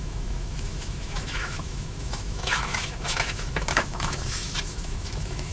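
Paper pages of a picture book rustling and crinkling as the book is handled and a page is turned: a string of short scrapes, busiest in the middle, over a steady low hum.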